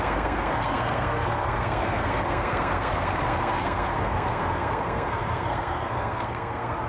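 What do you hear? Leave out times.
Rustling and crunching through deep dry fallen leaves over a steady noise.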